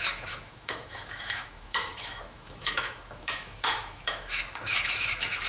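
Metal spoon stirring a thick, wet besan-and-cream marinade in a glazed ceramic bowl: wet scraping strokes with sharp clinks of the spoon against the bowl every second or so.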